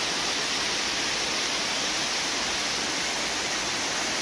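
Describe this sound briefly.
Steady rush of a shallow rocky forest stream.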